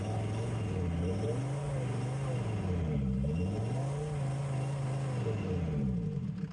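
Mercedes-Benz Sprinter minibus diesel engine revved and held at raised speed, its pitch rising and dipping a few times, then falling back to a pulsing idle about six seconds in.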